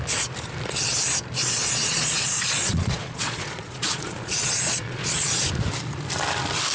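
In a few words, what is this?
spray can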